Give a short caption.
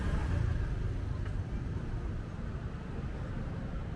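Busy street traffic.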